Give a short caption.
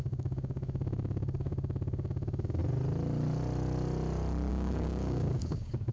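Yamaha Rhino side-by-side's engine running at low trail speed, the revs rising and falling as it crawls over rough ground, with the machine rattling.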